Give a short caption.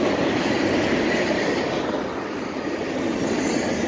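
Two BNSF GE Evolution-series diesel locomotives pulling a mixed freight train past.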